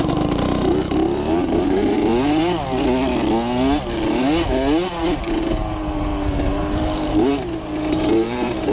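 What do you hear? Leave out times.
Dirt bike engine being ridden hard along a trail, its pitch rising and falling over and over as the throttle is worked.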